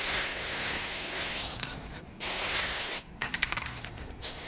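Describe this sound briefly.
Aerosol spray can: some rattling clicks early on.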